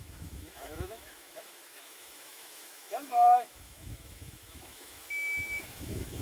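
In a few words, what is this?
handgun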